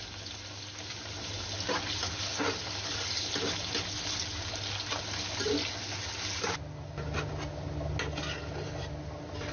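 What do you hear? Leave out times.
Sliced onions sizzling in hot oil in a kadhai.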